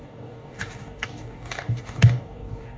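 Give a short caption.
Knife cutting fish into pieces.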